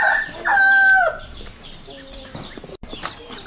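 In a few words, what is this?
rooster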